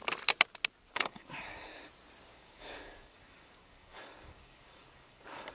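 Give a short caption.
Clicks and rattles of a backpack and water bottle being handled, in two clusters.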